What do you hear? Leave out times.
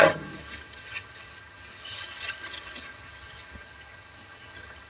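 A steel access door on a John Deere 750B bulldozer shut with a single sharp metallic clang, ringing briefly.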